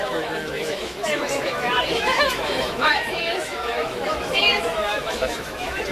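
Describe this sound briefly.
Sideline spectators talking and calling out over one another, several voices at once.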